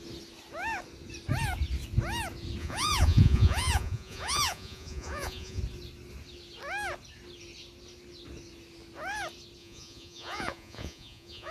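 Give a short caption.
A cat mewing.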